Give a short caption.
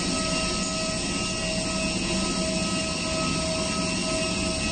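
Steady whine of jet aircraft on an airport apron: two high tones over a constant rushing noise.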